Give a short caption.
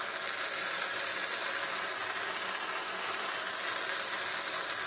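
Flood coolant jetting from a single quarter-inch straight tip on a half-inch Loc-Line hose and splashing steadily against the plastic-sheet enclosure of a CNC mill.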